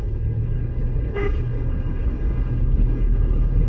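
A single short car horn beep about one and a half seconds in, over a steady low rumble.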